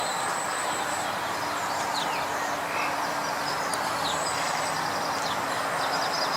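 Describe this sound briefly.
Steady outdoor ambience: a constant distant road-traffic hum, with small birds singing in short, rapidly repeated high trills a couple of times.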